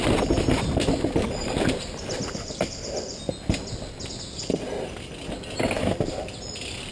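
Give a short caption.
Mountain bike riding down a dirt singletrack: irregular knocks and rattles as it goes over roots and bumps, with tyre noise on the dirt in between.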